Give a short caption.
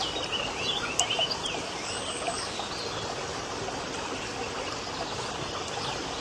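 Steady rushing of running water.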